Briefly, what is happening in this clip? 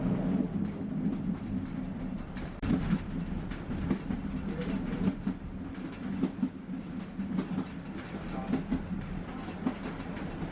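Narrow-gauge train under way, heard from inside the coach coupled to its ZDM5 diesel locomotive: the locomotive's engine drones steadily while the wheels clack over rail joints and the coach rattles in frequent short knocks.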